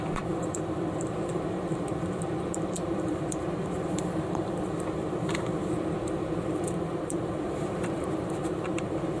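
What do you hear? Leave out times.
Small plastic building bricks clicking and rattling as they are picked from a pile on a baseplate and snapped together.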